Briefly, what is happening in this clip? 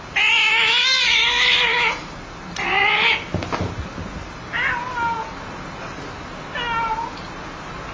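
Domestic cat yowling in a face-off with another cat: about nine drawn-out calls falling in pitch.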